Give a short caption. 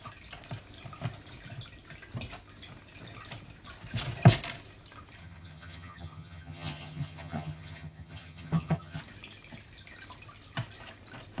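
Siberian kittens suckling from their mother, making quiet, irregular wet clicks and smacks.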